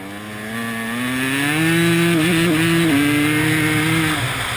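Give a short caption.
Dirt bike engine accelerating hard up through the gears, its pitch climbing in steps.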